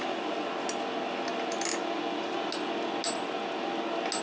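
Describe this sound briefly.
Sharp metallic clicks and clinks, about five of them, from a hand tap turned in a tap wrench as it cuts a thread into a metal part, over a steady hum.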